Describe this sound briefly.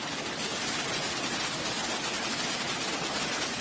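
A waterfall and the cascades below it: water falling and rushing over rocks in a steady, even rush with no breaks.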